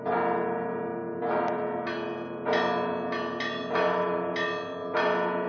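Church bells ringing, struck strokes each ringing on into the next, about one a second at first and then quicker and overlapping.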